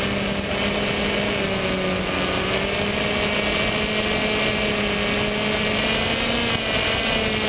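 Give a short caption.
Electric motor and propeller of a Skywalker FPV plane heard from the onboard camera, a steady whine over a constant rush of air.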